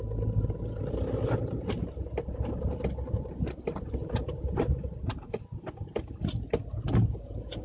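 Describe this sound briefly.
BMW X5 xDrive35d's inline-six diesel pulling the SUV uphill through deep snow, recorded from inside the cabin.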